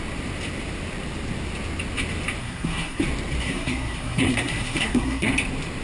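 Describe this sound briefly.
Small wood fire in a metal fire pit being poked and stirred with sticks: faint scattered knocks and crackles, about half a dozen, as the sticks shift the burning wood and embers.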